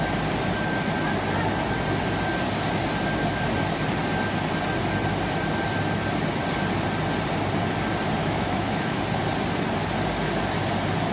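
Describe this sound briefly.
Portable belt conveyors running steadily: a loud, even machine roar with a constant high whine on top.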